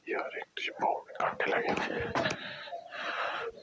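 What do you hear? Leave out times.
Whispered speech: a man whispering in short, broken phrases.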